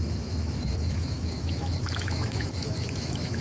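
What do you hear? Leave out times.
Metal spoon stirring a thin sauce in a ceramic bowl, with light clinks against the bowl and liquid sloshing and dripping, over steady cricket chirring.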